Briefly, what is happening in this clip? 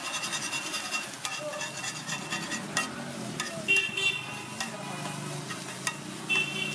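Metal spatula rapidly tapping and scraping on a hot griddle as scrambled egg sizzles, with vehicle horns honking several times.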